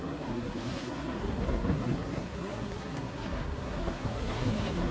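Wind rumbling on the microphone over the steady wash of sea waves against a rocky shore.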